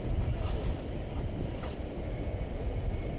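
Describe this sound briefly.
Wind from a paraglider's flight buffeting the camera microphone: a steady low rumble of wind noise.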